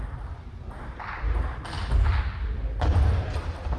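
Table tennis serve and rally: the celluloid-type ball clacking off rubber-faced paddles and bouncing on the table, in short sharp knocks.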